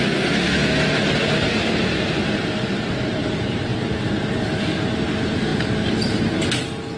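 City street ambience: a steady traffic hum that slowly fades, with a faint steady mechanical hum and a single sharp click about seven seconds in.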